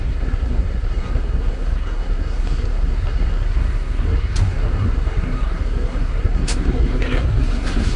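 Steady low rumble of city street traffic, with a faint steady hum and a couple of sharp clicks near the middle and toward the end.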